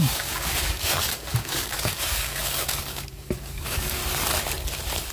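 Dry fallen leaves crunching and rustling while a freshly cut wild bamboo shoot is handled on the forest floor, with several sharp snaps among them.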